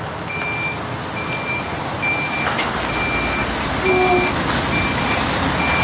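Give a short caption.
Heavy-vehicle engine and reversing-alarm sounds. A truck engine runs steadily.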